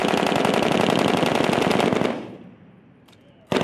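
Belt-fed 7.62 mm M240B machine gun firing a long, rapid burst that stops a little over two seconds in. A second burst starts near the end.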